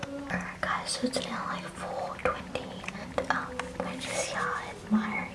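A person whispering quietly, with a few soft clicks from handling.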